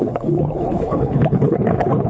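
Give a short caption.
Underwater audio on a scuba dive.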